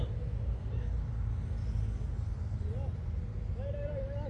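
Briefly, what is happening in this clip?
Outdoor football match sound: scattered shouts and calls from players on the pitch over a steady low rumble.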